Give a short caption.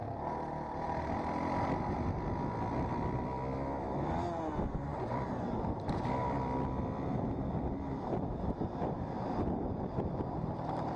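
Dirt bike engine being ridden hard, revving up and dropping back again and again as the rider works the throttle and gears, its pitch rising and falling throughout.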